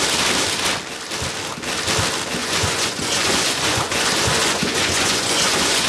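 Clear plastic furniture slipcovers crinkling and rustling irregularly as people shift on the covered sofa and chairs, with a single sharp snap at the very end.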